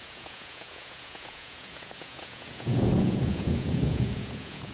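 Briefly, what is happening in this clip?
Steady rain falling on the leaves of woodland trees, with thunder.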